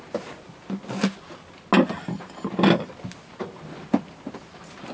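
Scattered light knocks and clicks of things being handled and set down, with one sharp knock about two seconds in and a second clatter about a second later.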